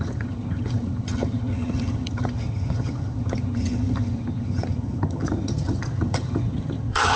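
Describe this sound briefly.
Hands-on mechanical work on a gyroplane's rotor mast: light clicks and handling noises over a faint steady hum.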